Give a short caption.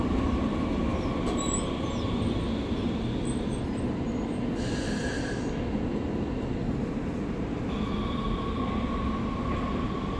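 Two-car Breda light-rail train with GE GTO-VVVF traction motors pulling out of the platform and rolling away: a steady rumble with a high steady whine running over it.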